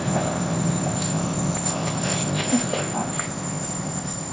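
A steady, high-pitched insect drone, with a few faint ticks over it.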